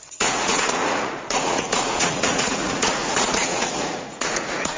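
A firecracker on the ground going off. About half a second in it bursts into a loud, continuous crackling hiss with many sharp pops, lasting about four and a half seconds and tailing off near the end.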